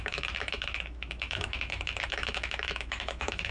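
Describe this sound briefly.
Fast typing on a QK65 mechanical keyboard with Gateron Cream Soda linear switches, an FR4 plate and PBT Cherry-profile keycaps, gasket-mounted, fully foamed and tape-modded: a dense run of keystrokes with a few brief pauses.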